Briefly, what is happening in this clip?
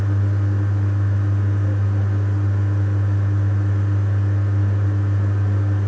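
Electric transformer humming steadily: a low mains hum with fainter higher overtones, unchanging throughout.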